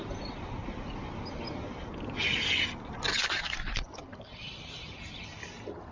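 Steady wind rumble on the microphone. About two seconds in comes a brief hiss, then a loud sharp knock about a second later as a spinning rod is cast. A softer hiss follows.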